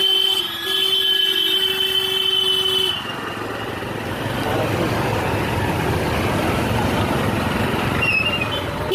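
A vehicle horn sounds in a steady honk of about three seconds, with a brief break near the start, in street traffic. It gives way to a steady rush of engine and road noise heard from a moving motorcycle. A few short horn toots come near the end.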